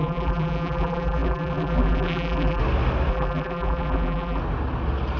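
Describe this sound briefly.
A motor vehicle's engine rumbling low and steady.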